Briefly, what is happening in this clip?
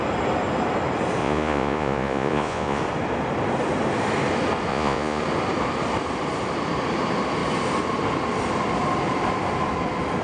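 JR Hokkaido 733-series electric multiple unit running into the platform and slowing to a stop, a steady rumble of wheels on rail.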